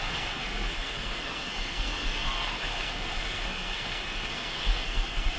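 Whitewater rapid: river water rushing and crashing as it breaks over a raft dropping through a hole, a steady loud roar with a few low thumps near the end.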